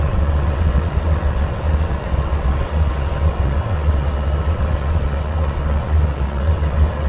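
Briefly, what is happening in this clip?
GE Dash 9-44CW locomotive's 16-cylinder diesel idling with a steady low rumble.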